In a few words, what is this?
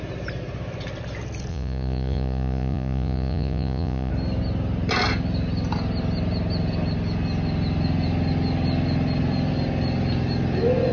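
rumble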